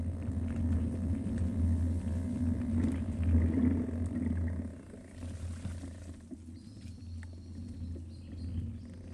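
Steady low rumble of wind buffeting and jostling on a small cube action camera's built-in microphone as it travels along a dirt track. The rumble eases off about halfway through. A faint, thin high tone lasts a couple of seconds near the end.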